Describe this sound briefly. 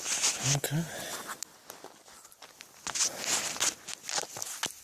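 Dry brush and dead twigs rustling and crackling against the body and phone as a hiker pushes through dense undergrowth.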